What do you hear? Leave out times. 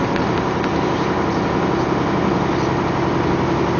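Isuzu dump truck's diesel engine running steadily, heard from inside the cab as the truck rolls slowly over a gravel road. A few faint clicks and rattles sound over the engine.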